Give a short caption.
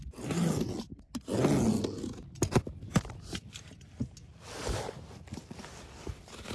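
A cardboard parcel being opened by hand: a fast run of sharp clicks.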